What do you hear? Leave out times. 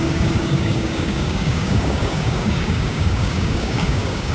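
Surf breaking on a sand beach, heard as a steady low rumbling wash, with wind buffeting the microphone.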